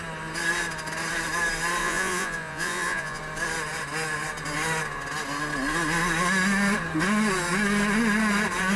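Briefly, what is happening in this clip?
Fantic 50 Scuderia's 50 cc two-stroke engine, heard from a helmet-mounted camera, revving up and down over and over as the bike is ridden along a dirt trail.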